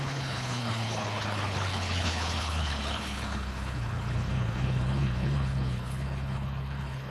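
Sports car engine running at low revs as the car slows and rolls up. Its note drops over the first few seconds, then holds low and steady and grows briefly louder near the middle.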